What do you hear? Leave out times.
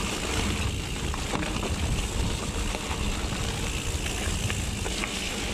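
Mountain bike riding a dirt trail, its tyres and frame rumbling steadily under wind buffeting on the mounted action camera's microphone.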